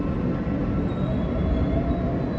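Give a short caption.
New York City subway car rumbling as the train slows along the platform and comes to a stop, with a faint metallic squeal from the wheels.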